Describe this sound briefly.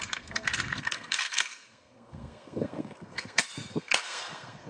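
Metal clicks and clacks of machine-gun parts (bolt, operating rod, receiver and feed cover) being handled and fitted together.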